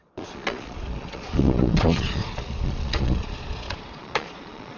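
Wind buffeting the microphone, heaviest in the middle, with a few sharp clinks of a spoon stirring in a stainless steel pot.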